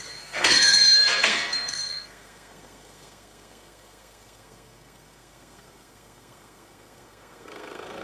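A small hanging door bell jangling once near the start, ringing with a quick rattle for about a second and a half. A softer, shorter rattle follows about eight seconds in.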